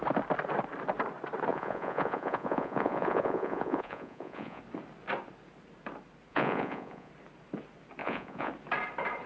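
Horse-drawn wagon setting off: a fast, irregular clatter of hooves and wheels. It thins out after about four seconds into scattered single knocks, with a second short run of clatter about two-thirds of the way through.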